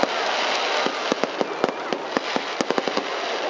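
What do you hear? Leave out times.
Fireworks going off.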